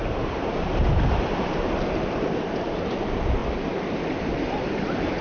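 Shallow rocky stream running over stones in a riffle: a steady rush of water. There are a couple of low thumps in the first second and a half.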